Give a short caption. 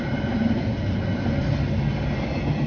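Diesel-hauled KiwiRail freight train running past at a level crossing: the locomotive.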